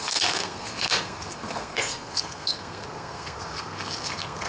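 A trading card pack's wrapper being torn open and the cards handled: a few short crackles and snaps, the loudest about half a second and a second in and again near two seconds, then fainter rustles.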